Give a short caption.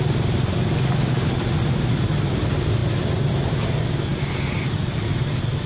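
A motor vehicle's engine running steadily, a continuous low hum.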